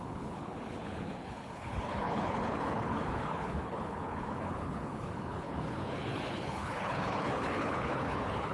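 Road traffic: two cars pass by one after the other, each a rising and fading rush of engine and tyre noise, the second louder, over a steady low rumble.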